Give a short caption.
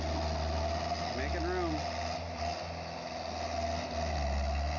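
Engine of a small yellow tracked machine running steadily with a deep rumble.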